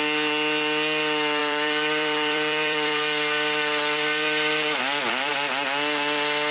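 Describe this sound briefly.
Irvine 20 two-stroke model diesel engine running unsilenced on a 10x6 propeller at about 9,000 rpm.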